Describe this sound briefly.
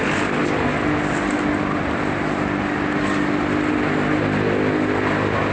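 Steady drone of a distant engine, its pitch wavering slightly.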